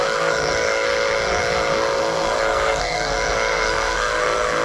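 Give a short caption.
Corded electric dog-grooming clipper fitted with a 30 blade running steadily, a constant buzzing hum, as it trims a puppy's paw pads.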